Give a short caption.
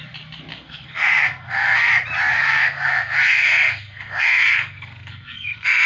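Crows cawing over and over, call after call with hardly a break, sometimes overlapping as if several birds.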